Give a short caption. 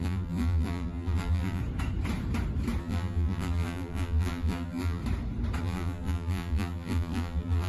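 An NYC Subway R211A train running through an elevated station at speed without stopping: its wheels clatter rapidly over the rail joints over a steady low rumble.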